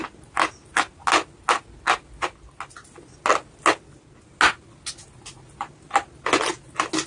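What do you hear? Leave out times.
Close-miked biting and chewing of hard chalky clay.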